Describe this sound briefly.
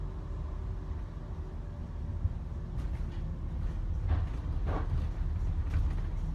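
Scania N230UD double-decker bus heard from inside while under way: the diesel engine and driveline run steadily, with a whine that rises and falls as the bus speeds up and slows.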